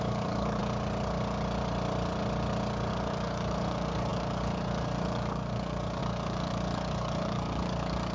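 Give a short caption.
Outrigger boat's engine running steadily under way.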